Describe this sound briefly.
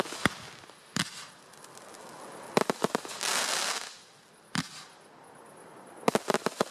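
Fireworks display: an irregular run of sharp bangs and crackles, some in dense rapid clusters.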